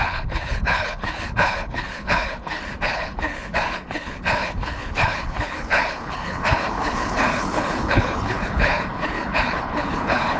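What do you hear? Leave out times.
A runner breathing hard and rhythmically.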